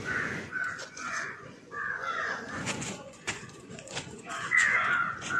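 Crows cawing repeatedly, loudest about four and a half seconds in, with a few short sharp clicks and cracks in between.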